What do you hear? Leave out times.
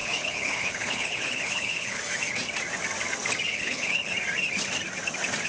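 Miniature kiddie-ride train's wheels squealing on the tight curve of its circular track: a high, wavering squeal that keeps on without a break.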